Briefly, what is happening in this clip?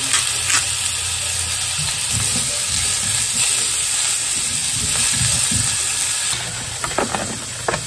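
Food frying in a pan with a steady sizzle.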